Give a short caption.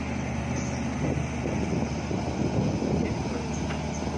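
Diesel engine of a Bobcat E45 mini excavator running steadily as the machine works its arm and bucket.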